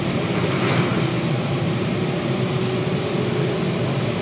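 A steady mechanical hum with a low drone and a faint higher tone running under it, with no clear change.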